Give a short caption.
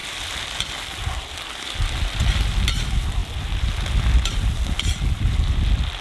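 Lamb ribs, potatoes and vegetables sizzling in a cast-iron kazan over a wood fire, stirred with a metal skimmer.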